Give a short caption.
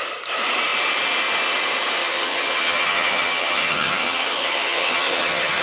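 Hand-held hair dryer, just repaired for running slow, switched on and running steadily: a loud rush of air with a faint high motor whine.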